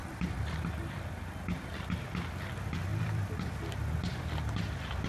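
Aerial fireworks going off in an irregular series of sharp pops and thuds, about two a second, over a steady low rumble.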